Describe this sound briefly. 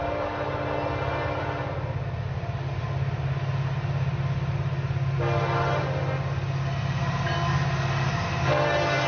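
Horn of an approaching Florida East Coast Railway SD70M-2 diesel locomotive sounding four blasts.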